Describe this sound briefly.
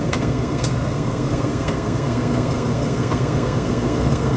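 Induced-draft 80% AFUE gas furnace running with its burners lit: a steady hum from the inducer and circulating blower.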